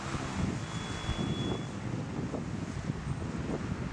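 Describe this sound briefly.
City road traffic, with cars and buses passing and a continuous rush of engines and tyres.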